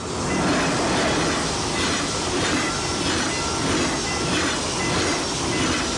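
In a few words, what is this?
train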